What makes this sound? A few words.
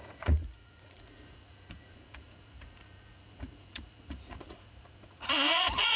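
hammer drill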